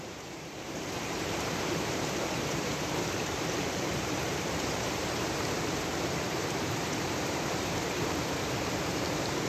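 Shallow rocky mountain stream rushing steadily over stones, growing louder over the first second or so.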